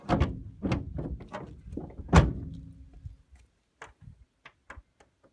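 Knocks and clunks of metal fittings being worked by hand at the wing root of a folding-wing light aircraft as the wing is rigged. The clunks come close together, with one loud clunk about two seconds in and a brief ring after it, then only light clicks.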